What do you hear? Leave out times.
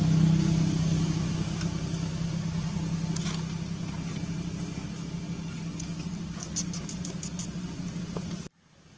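Motor vehicle engine passing by.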